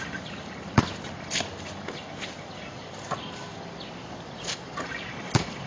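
Basketball bouncing on an outdoor hard court: two loud bounces, about a second in and again near the end, with lighter taps and shoe scuffs between.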